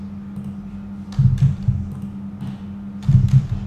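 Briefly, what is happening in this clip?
Computer mouse and keyboard clicks, about five short clusters of clicks with dull low knocks, over a steady low electrical hum.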